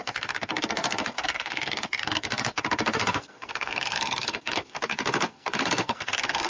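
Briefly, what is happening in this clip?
Hand wood chisel chopping and paring a hexagonal mortise into a black walnut knob.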